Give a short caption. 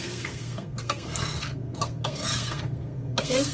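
Metal spoon stirring a stainless steel pot of tamarind sauce on the boil.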